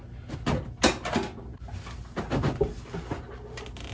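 Speaker wire bundle being fed and pulled under a truck cab's floor carpet: soft rustling and scraping with scattered light clicks, one sharper click about a second in.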